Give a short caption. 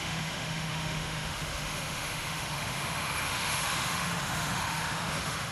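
Aircraft engine noise, loud and steady.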